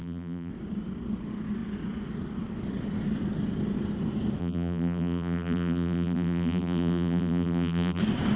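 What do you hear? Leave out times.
Steam-hauled passenger train passing at speed.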